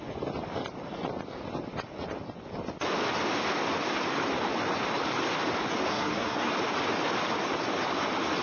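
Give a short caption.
Wind rushing over the microphone and sea water surging and breaking along the hull of a Class40 racing yacht driving hard through rough seas.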